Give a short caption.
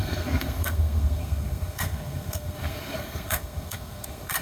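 Lock picking in a brass Schlage padlock: a pick and tension wrench in the keyway give scattered sharp clicks at irregular intervals, with brief stretches of faint scraping. The clicks come as the pick works the lock's serrated pins.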